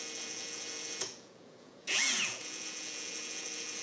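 HPT 185 mid-torque cordless impact wrench, Makita-battery type, running free with no load in its slow-turning auto mode: a steady motor whine with a high tone and no hammering. The run stops about a second in, then the motor spins up again with a short rising whine about two seconds in and runs steadily.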